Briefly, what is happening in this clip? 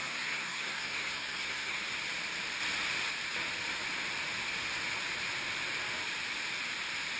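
Waterfall in a cave streamway plunging into a pool: a steady rush of falling water.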